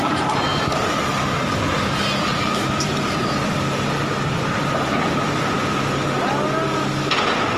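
Komatsu hydraulic excavator's diesel engine running steadily under load as it works its boom and bucket, with a steady high whine over it.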